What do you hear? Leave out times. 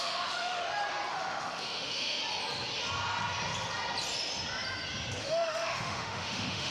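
Basketball game in a gym: the ball bouncing on the hardwood floor and sneakers squeaking as players run, over continuous crowd chatter and shouts.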